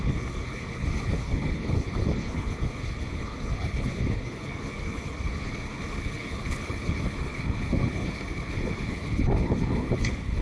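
Kubota M6040SU diesel tractor running steadily under load while driving a round straw baler, with wind buffeting the microphone. A sharp click comes near the end.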